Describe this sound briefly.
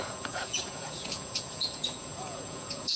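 Baby macaque screaming in distress.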